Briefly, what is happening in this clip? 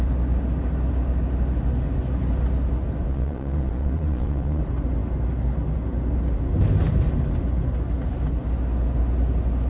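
Steady low rumble of road and engine noise inside the cab of a Peugeot Boxer-based motorhome cruising at motorway speed.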